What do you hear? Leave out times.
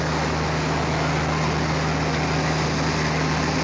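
Diesel locomotive engine running steadily, a constant low drone with a noisy mechanical rumble over it.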